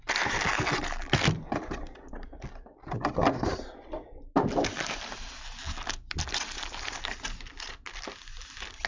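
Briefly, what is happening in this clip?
Cardboard trading-card box being torn open and its foil-wrapped packs handled and set down on a table: tearing cardboard, crinkling foil wrappers and many knocks and clicks.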